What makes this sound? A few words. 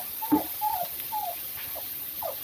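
frying pan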